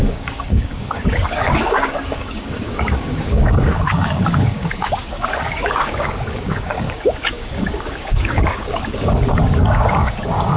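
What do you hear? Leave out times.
Canoe paddles pulling through the water stroke after stroke, with splashing, drips and gurgles, a few light knocks and several low thuds.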